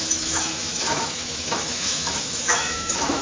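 Onions and tomato sizzling in a hot aluminium karahi while a metal spatula scrapes and stirs them against the pan in repeated strokes. Just before the end there is a louder clink of the spatula on the pan with a brief metallic ring.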